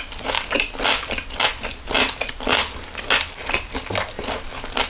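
A person chewing a mouthful of boiled pork shoulder, with wet clicking chews about twice a second; the meat is chewy.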